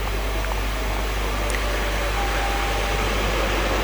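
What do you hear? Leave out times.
A Shinkansen bullet train pulling into the station. Its steady rushing noise grows slowly louder as it glides along the platform.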